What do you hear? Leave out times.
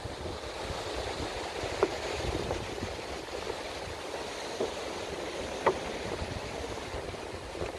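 Ocean surf washing over a sandstone rock shelf, with wind buffeting the microphone.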